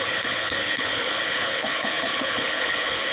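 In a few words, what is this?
router housing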